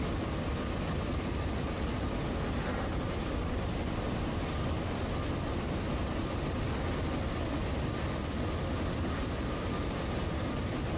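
A tugboat's diesel engines running steadily under load as it pulls on a towline, heard aboard: a constant deep drone with a faint high whine.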